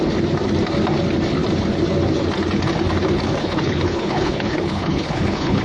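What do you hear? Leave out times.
Industrial single-shaft plastic pipe shredder running under load, its rotor blades cutting waste plastic pipe into chips. A steady motor and gearbox hum sits under a constant dense clatter of small clicks and knocks from the plastic being cut and the chips falling.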